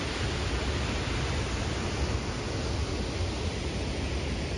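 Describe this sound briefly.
Athirappilly Falls: a loud, deep, steady rush of falling water, with wind on the microphone.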